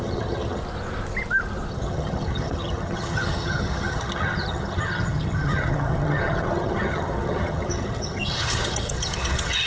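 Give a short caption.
Outdoor lake-shore ambience with birds calling, crows cawing among them.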